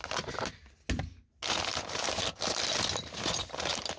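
Clear plastic bag crinkling and crackling as it is handled, with a dull knock about a second in.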